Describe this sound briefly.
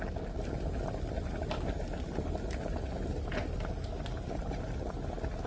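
Steady bubbling, boiling-like noise from a toy kitchen play set, with light clicks of plastic toy food and utensils being handled.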